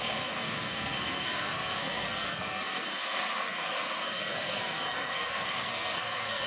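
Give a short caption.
Boeing 777-300ER's GE90 turbofans at taxi power.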